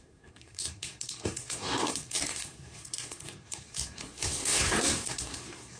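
Foil Pokémon booster pack wrapper crinkling and crackling under the fingers as it is torn open: irregular small crackles, louder about one and a half seconds in and again about four and a half seconds in.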